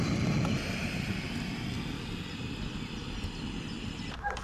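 Jetboil backpacking gas stove burning on its Jetpower canister: the steady hissing roar of the burner, which stops near the end.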